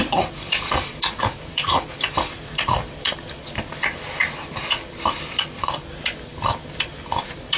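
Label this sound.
clicks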